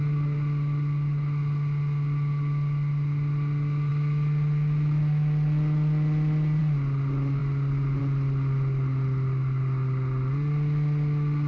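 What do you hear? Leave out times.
Model plane's motor and propeller running steadily in flight, heard from a camera mounted on the plane itself.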